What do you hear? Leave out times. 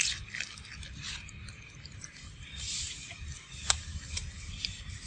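A macaque chewing and biting small fruits.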